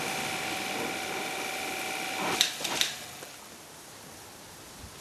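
Kranzle K7 pressure washer running with a steady whine while its lance sprays water into a wash bucket. It cuts off about two seconds in with a couple of sharp clicks as the trigger is released. A few faint knocks follow near the end.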